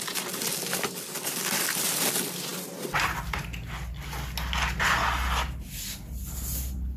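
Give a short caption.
Clear plastic wrap crinkling and tearing and cardboard packaging rustling as a flat-packed pegboard is unwrapped, with scattered small knocks and clicks.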